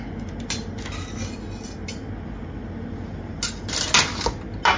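Dishes and cutlery clinking and scraping: a few light clicks, then a louder clatter about four seconds in and a single sharp clink near the end.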